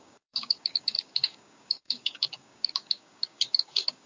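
Computer keyboard typing: quick, irregular keystrokes as a message is typed into a video call's chat, picked up by the call's microphone with two brief drop-outs to silence.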